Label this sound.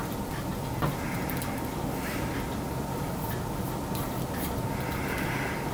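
wooden pegs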